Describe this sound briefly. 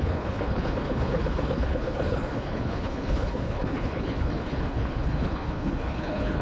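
City street traffic with a tram rumbling past.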